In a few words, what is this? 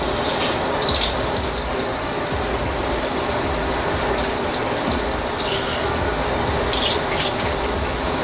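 water tap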